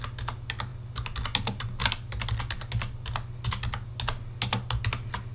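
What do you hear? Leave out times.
Typing on a computer keyboard.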